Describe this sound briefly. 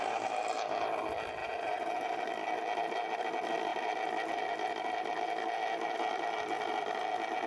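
Vintage 1970s Rolla-Matic toy washing machine running after its repair: its small electric motor whirs steadily as the drum and pulley wheel turn.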